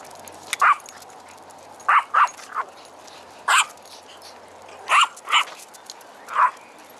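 A dog barking: about eight short, sharp barks at irregular intervals, the last some six and a half seconds in.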